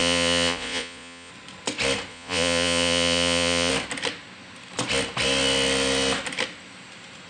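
Computerized single-needle industrial lockstitch sewing machine stitching in three short runs of about a second and a half each, with its top speed set to 4000 stitches per minute. Short clicks come in the pauses between runs.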